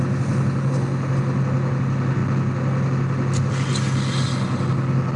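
Tractor engine running with a steady low drone, holding an even pitch. There is a faint click about three and a half seconds in.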